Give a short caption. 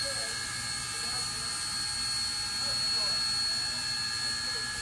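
Union Pacific Big Boy No. 4014, a 4-8-8-4 steam locomotive, standing under steam: a steady roaring hiss with several high, steady whining tones over it.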